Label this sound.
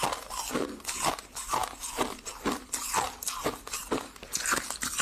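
frost chewing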